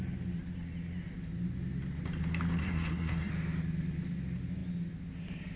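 A vehicle engine running low and steady as it backs up on a chain pull, swelling a little in the middle, with a few faint clicks. Crickets chirp in a steady high buzz throughout.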